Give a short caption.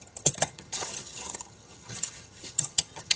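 Small metal carburetor parts and screws clicking and clinking as a Holley 2280 two-barrel carburetor is handled and fitted with its screws during reassembly: a string of scattered clicks.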